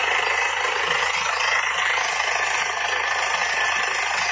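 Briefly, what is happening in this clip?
Truck-mounted borewell drilling rig drilling: a loud, steady rush of air and rock dust blowing out of the bore over the rig's running engine.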